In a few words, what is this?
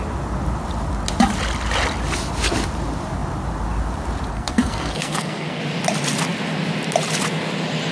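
splash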